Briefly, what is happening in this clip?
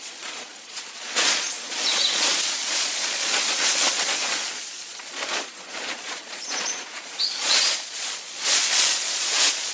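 Repeated rustling and crunching of a nylon tarp and dry brush being handled and pushed onto a pile of branches, with footsteps in leaf litter.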